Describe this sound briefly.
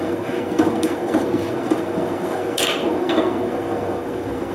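Hands screwing and fitting a clear plastic filter cup onto a hydrodermabrasion beauty machine: scattered clicks and knocks of plastic, about seven in all, over a steady hum.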